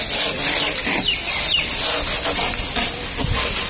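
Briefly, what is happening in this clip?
Long green grass leaves rustling and scraping as bundles are handled and chopped by hand with a knife on a wooden board, in short irregular strokes.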